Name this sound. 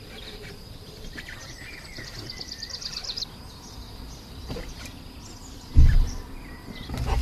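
handling noise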